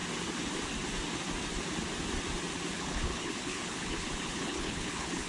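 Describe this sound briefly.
Steady outdoor background noise, an even rumble and hiss, with wind buffeting the microphone at the low end.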